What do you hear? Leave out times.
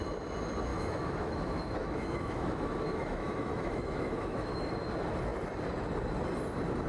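New York City subway train running on elevated track, with a steady rumble of the cars and steel wheels squealing in several high pitches on a sharp curve.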